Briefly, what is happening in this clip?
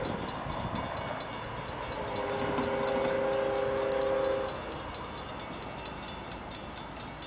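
Multi-note air horn of a Union Pacific freight train's lead GE Evolution-series locomotive (an ES45AC, per the uploader) sounding for a grade crossing as it approaches. Two fainter blasts come first.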